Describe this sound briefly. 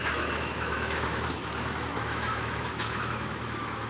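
Tractor diesel engine running steadily.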